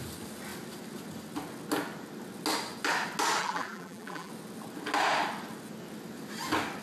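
A plastic toy cement-mixer truck clacking and knocking as a baby handles it on a hardwood floor: several sharp knocks, the loudest about four and a half seconds in.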